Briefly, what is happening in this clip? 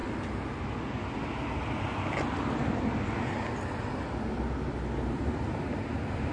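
Road traffic.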